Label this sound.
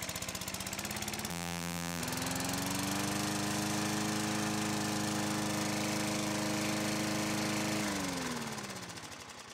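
motor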